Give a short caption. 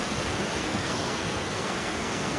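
Fast-flowing mountain river rushing over rocky rapids: a steady, even rush of white water.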